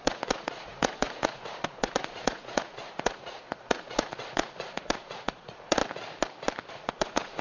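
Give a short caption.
Fireworks display.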